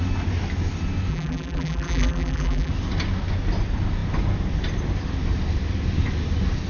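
Wind buffeting the camera's microphone, a steady low rumble, with a few faint knocks scattered through it.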